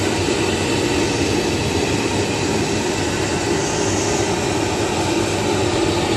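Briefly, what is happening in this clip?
A steady low rumbling hum with a constant hiss above it, even in level throughout.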